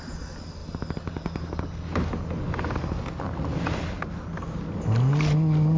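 Fast run of light clicks from a spinning reel being worked on a squid-jigging rod, with a few sharper single clicks. Near the end, a short rising hum of a man's voice.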